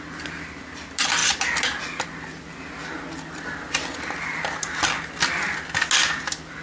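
Clicks and rattles of a plastic electrical switch board and its wiring being handled, with a cluster of clicks about a second in. The loudest, sharpest click comes about six seconds in, as a finger presses one of its modular switches.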